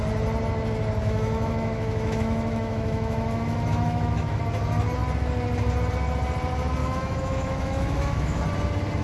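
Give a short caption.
Yağmur YET 510 patpat (single-axle tractor) engine running steadily, heard from inside its cab, its pitch drifting slowly up and down. It is holding back a load of over a ton of stones on a steep downhill, with little use of the brakes.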